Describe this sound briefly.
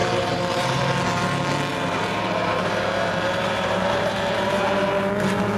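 A pack of U-car class dirt-track race cars running heat laps, several engines at speed at once, their overlapping pitches rising and falling continuously.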